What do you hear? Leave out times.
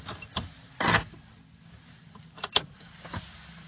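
Car flip key being handled, pushed into the ignition and turned to switch on the ignition with the engine off: a string of short clicks and knocks.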